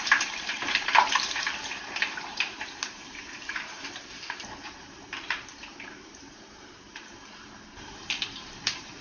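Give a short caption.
Hot oil sizzling and crackling around sambousek wrapped in spring-roll pastry frying in a frying pan.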